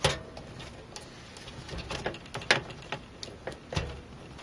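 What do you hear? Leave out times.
Irregular light clicks and taps, some sharper than others, as a motherboard is lowered into a computer case and pressed and nudged into place on its standoffs.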